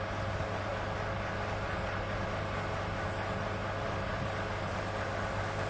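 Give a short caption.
Fire engine running steadily at the scene of a building fire: a continuous engine drone with a steady low hum that does not change.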